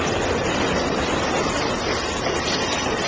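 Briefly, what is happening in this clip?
Amtrak Superliner double-deck passenger cars rolling past close by, a steady loud running noise of steel wheels on the rails.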